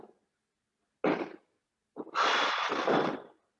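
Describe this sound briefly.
A person doing burpees on a rubber gym floor: a run of sudden thumps from dropping to the floor and landing jumps, with heavy breathing.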